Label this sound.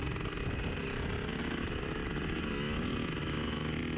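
dirt bike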